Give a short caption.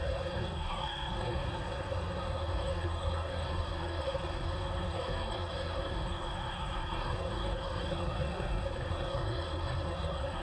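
DJI Phantom 3 quadcopter's four electric motors and propellers running steadily, heard up close from the drone itself.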